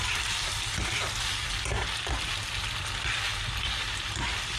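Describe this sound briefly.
Thick noodles in black bean sauce sizzling in a frying pan while a metal spoon stirs and tosses them, with frequent clicks and scrapes of the spoon against the pan.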